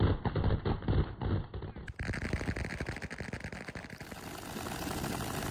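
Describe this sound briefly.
Several machine guns firing tracer rounds together in long, continuous full-auto bursts.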